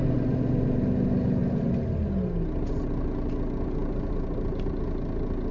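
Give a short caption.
Setra S 315 NF city bus engine heard from inside the bus.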